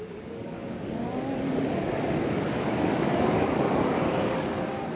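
Surf washing onto a beach, the rush swelling to its loudest a little past halfway and then easing off, with a few faint wavering tones over it.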